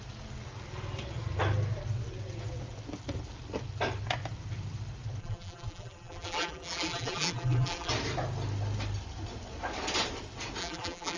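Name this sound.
frying food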